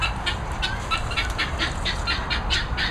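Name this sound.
birds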